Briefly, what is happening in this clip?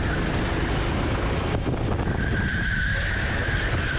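Sodi SR4 390cc rental kart running flat out on track, its four-stroke engine note rising and falling with brief dips a few times, under dense mechanical and road noise.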